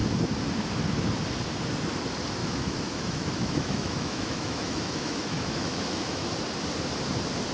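Sea waves washing onto the shore: a steady rushing wash that swells a little in the first second or so.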